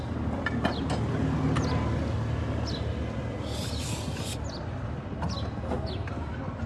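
Diesel engine idling steadily with a fine, rapid pulse, while small birds chirp repeatedly in short high falling notes. A short hiss, lasting under a second, comes about three and a half seconds in.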